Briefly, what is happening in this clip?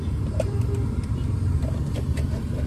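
Road vehicle engines running in slow traffic.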